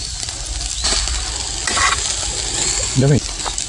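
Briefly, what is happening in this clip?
Burger patties and sausages sizzling over a charcoal grill, with scattered metal clicks of tongs against the grate. There are two loud sharp clinks.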